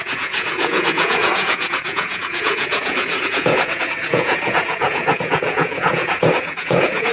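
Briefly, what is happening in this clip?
Sandpaper rubbed by hand over a plastic car bumper, sanding away excess body filler from a filled dent: a steady scratchy rasp of back-and-forth strokes.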